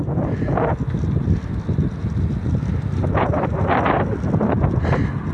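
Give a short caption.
Wind buffeting the microphone of a phone carried on a moving bicycle: a loud, gusty rumble that rises and falls, with brief indistinct voices breaking through now and then.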